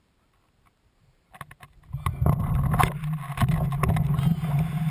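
Wind buffeting the microphone of a camera riding on a rising weather-balloon payload, with knocks and rattles from the swinging rig. It starts suddenly about two seconds in, after near quiet, and stays loud and rough.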